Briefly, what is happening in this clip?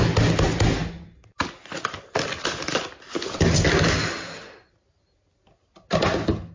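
Small cardboard puzzle-cube boxes handled and tossed onto a table: a quick run of knocks, taps and thuds as they land and tumble.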